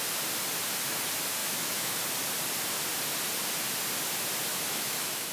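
Pink noise test signal from a DTS-HD Master Audio speaker phase check, played in phase through the left surround and right speakers: a steady, even hiss with nothing below about 100 Hz, fading out at the very end.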